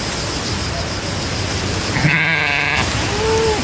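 A sheep bleats once about two seconds in, a quavering call lasting under a second. It is followed by a shorter, softer call that rises and falls.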